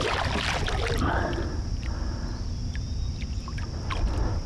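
Water splashing and sloshing as a large fish is lowered over the side of a boat and released, in short bursts about half a second and a second in, then quieter, with another splash near the end.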